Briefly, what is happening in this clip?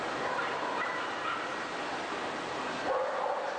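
Dogs barking and yipping in a crowded hall, over a steady hubbub of voices.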